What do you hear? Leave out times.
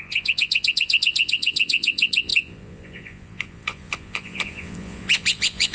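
Black-winged myna singing loudly in three long runs of fast, evenly repeated high notes, broken by short pauses and a few shorter calls.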